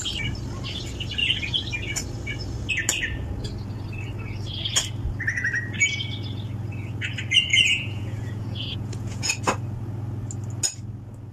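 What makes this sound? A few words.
bird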